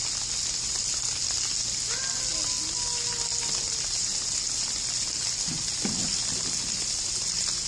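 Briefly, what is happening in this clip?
Steady hiss of rain falling, even and unbroken.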